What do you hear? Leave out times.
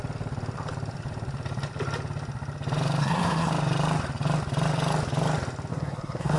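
125cc quad bike engine running at low revs.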